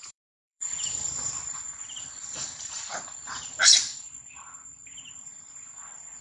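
A short, loud shriek from a baby long-tailed macaque as an adult grabs it by the tail, about three and a half seconds in, over a steady high-pitched insect drone.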